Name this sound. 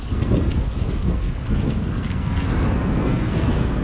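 wind and waves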